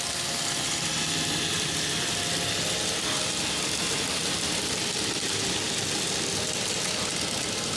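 N scale model freight train running past, a steady rattling hum of small wheels and motor on the track that grows louder about half a second in as it comes close.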